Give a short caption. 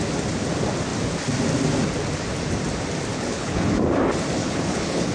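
Thunderstorm.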